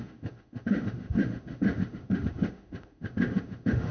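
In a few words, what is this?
snare drum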